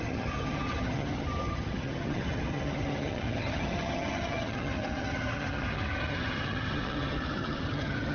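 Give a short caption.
Diesel engines of a Cat wheel loader and a rear-loader garbage truck running.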